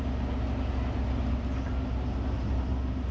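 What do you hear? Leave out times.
Volvo wheel loader's diesel engine running steadily with a low, even hum as the machine lifts and carries an off-road buggy on its arm.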